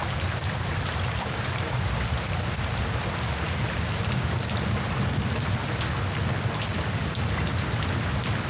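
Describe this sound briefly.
Steady rain falling, with many individual drops ticking over a steady low rumble.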